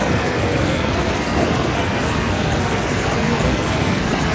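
Fast-flowing floodwater of the swollen Godavari river rushing steadily, with indistinct voices of people mixed in.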